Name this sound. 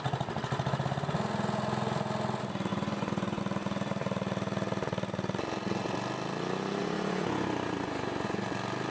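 small engine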